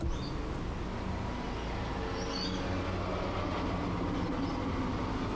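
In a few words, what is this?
car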